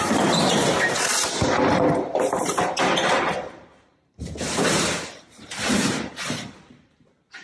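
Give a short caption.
Sigma Serie 4 manual tile cutter being worked by hand: the cutting head's carriage slides along its metal guide rails with clunks and knocks of metal parts. The sound comes in about five separate bursts, some starting with a sharp knock.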